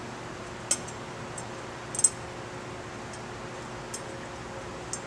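A few small metallic clicks and taps as tiny screws are started by hand into a machined metal cheese-wedge cover on a motorcycle engine, the loudest about two seconds in, over a faint steady hum.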